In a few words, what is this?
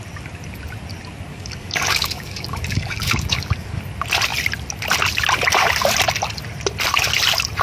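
water splashing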